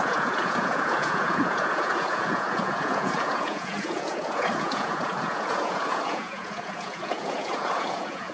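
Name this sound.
ambient noise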